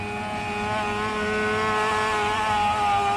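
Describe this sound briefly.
Honda CBR1000RR superbike's inline-four engine at racing speed, heard from onboard and held high on the throttle, with sharp jumps in pitch at gear changes.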